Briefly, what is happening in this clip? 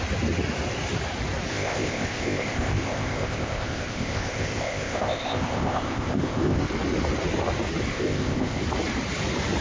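Sea surf washing onto the beach, with wind buffeting the microphone, as a steady, churning noise.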